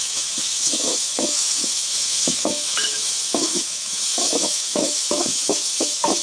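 Onions, tomato and ginger-garlic paste sizzle in hot oil in a large metal kadai while a metal ladle stirs them, scraping and knocking against the pan two or three times a second. The sound cuts out for an instant near the end.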